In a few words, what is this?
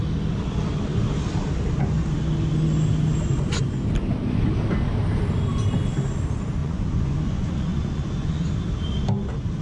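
road traffic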